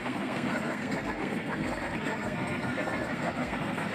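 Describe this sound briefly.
Diesel-hauled express passenger train passing close at speed without stopping.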